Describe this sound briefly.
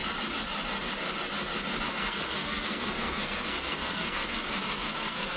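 Steady hiss of static from a radio-frequency scanning device (spirit box) running, at an even level.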